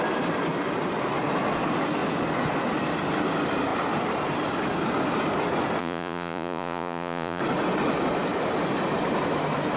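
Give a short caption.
Long CSX mixed freight train rolling past: a continuous, steady clatter and rumble of railcar wheels on the rails, with a faint high ringing from the wheels.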